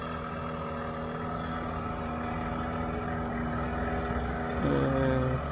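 Small passenger river ferry's motor running, a steady, even, low hum that holds without change.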